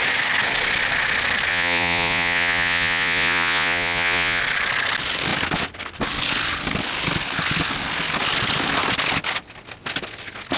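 Wet sandpaper scrubbing back and forth over a soapy, painted vinyl dash pad, sanding off the old flaking black paint. A steady rasp at first, then separate strokes with short pauses.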